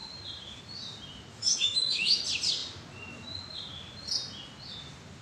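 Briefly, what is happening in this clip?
Oriental magpie-robin singing.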